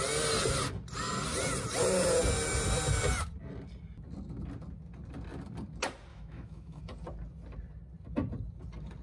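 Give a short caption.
Cordless drill running, its motor whine shifting in pitch as the bit cuts through the plastic seat's mounting holes.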